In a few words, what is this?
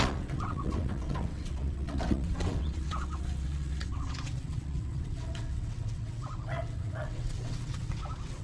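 rooster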